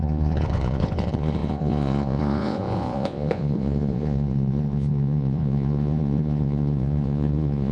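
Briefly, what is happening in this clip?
Truck engines running, several at once.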